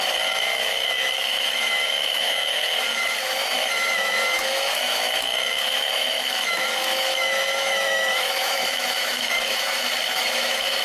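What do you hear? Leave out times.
Small electric motor of a BMW R90S engine plastic model running, driving the model's plastic gears and moving parts with a steady whine that wobbles slightly and regularly in pitch.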